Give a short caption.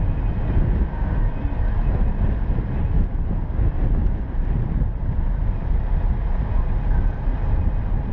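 A car driving along a snow-covered road, with a steady low rumble from the engine and tyres.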